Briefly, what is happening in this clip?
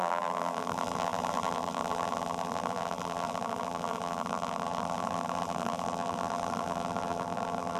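Several trials cars' engines, one run after another, held at high steady revs with the rear wheels spinning as the cars lose grip climbing the hill.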